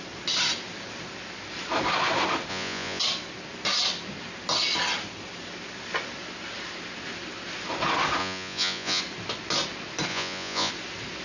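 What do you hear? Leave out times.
Metal spatula and fork scraping and clacking against a wok as beef and vegetables are stir-fried, in irregular strokes, some sharp and some longer rasps. The food sizzles underneath.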